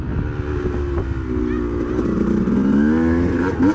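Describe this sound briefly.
Dirt bike engine under riding load, its pitch repeatedly climbing as it accelerates and dropping back as it shifts or rolls off the throttle, with some clatter over rough ground.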